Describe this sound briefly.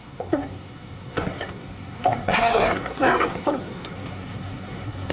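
Browned bones and vegetables being moved from a metal roasting tray into an aluminium stockpot.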